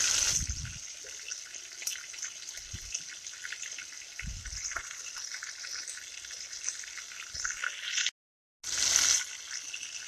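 Chicken pieces half-frying in oil in a pan: a steady sizzle with fine crackles, with a few low thumps.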